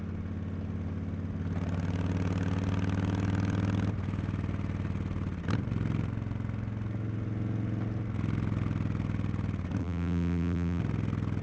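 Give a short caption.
Harley-Davidson Street Bob 114's Milwaukee-Eight 114 V-twin running through Cobra Neighbor Hater slip-on mufflers while riding.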